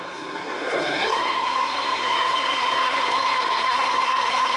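Summit 28" x 120" engine lathe's geared head starting up. A click as the spindle lever engages, then a gear whine rising in pitch for about a second and a half as the spindle comes up to speed, then running at a steady high whine.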